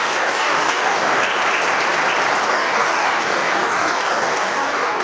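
Audience applauding, a steady dense clapping that begins to ease near the end.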